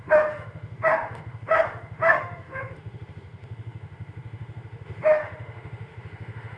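Small dog barking in short yaps, five in quick succession over the first three seconds and one more about five seconds in, over a steady low throbbing hum.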